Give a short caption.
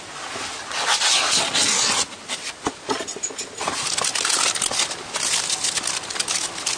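Small plastic bags of kit parts crinkling as they are handled and set down on a table, with scattered clicks and taps.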